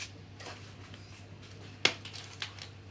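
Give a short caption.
Kitchen clatter: irregular knocks and clicks of items being picked up and set down on a worktop, over a steady low hum.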